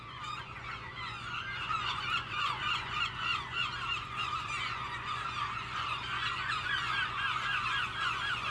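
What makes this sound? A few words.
gull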